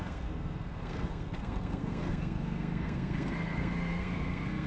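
Motorcycle engine running steadily, heard from the rider's seat while riding along. A thin steady high tone joins about halfway through.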